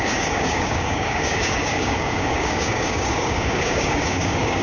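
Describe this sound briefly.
Electric-hauled Indian Railways passenger train passing close at speed.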